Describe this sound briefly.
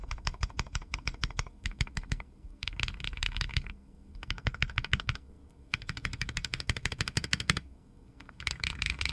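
Fast typing on a custom mechanical keyboard with lubed Glorious Panda tactile switches, GMK keycaps, and a brass plate.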